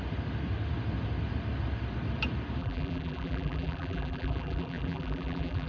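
Steady road and engine rumble inside a car's cabin, with one small click about two seconds in.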